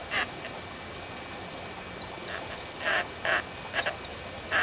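A tiny DC motor run by a solar engine circuit whirs in about five short bursts, the longest near the end. Each burst is the capacitors' stored charge being released as a pulse to the motor. The little cog on its shaft hits the side of the plastic cup.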